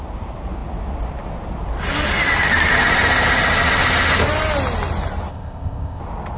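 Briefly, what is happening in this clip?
Handheld power drill boring drain holes through a car tyre's rubber sidewall, its motor whine wobbling in pitch as the bit cuts.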